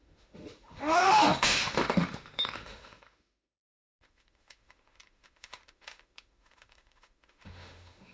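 A ceramic bowl smashing on a wooden floor about a second in, with pieces clinking and ringing for about two seconds after the impact.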